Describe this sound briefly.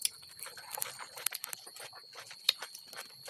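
Close-up eating by hand: wet chewing and lip smacking on mouthfuls of rice and dal, with sharp little clicks of fingers mixing rice on a steel plate, in an irregular series. A faint steady high-pitched tone runs underneath.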